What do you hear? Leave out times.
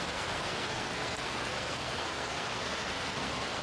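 Steady rain falling on a swimming pool's water and its concrete deck.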